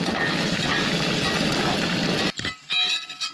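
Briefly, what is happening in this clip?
Potatoes and eggs sizzling in a cast-iron skillet on a camp stove, a steady hiss with a metal spatula scraping and clicking against the pan.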